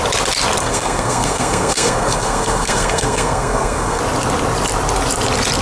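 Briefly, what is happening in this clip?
Thin plastic bag crinkling in scattered, short crackles as a cat noses into and pushes against it, with a few sharper crackles standing out.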